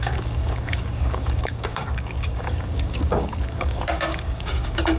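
Metal spoons clinking and scraping against plates and a serving dish during a meal: many small sharp clicks at an uneven pace, over a steady low hum.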